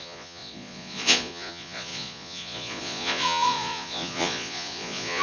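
Goats feeding at a wire fodder rack: scattered rustling and knocks, with one sharp knock about a second in. A short, high, wavering goat bleat comes near the middle, and a brief high call near the end.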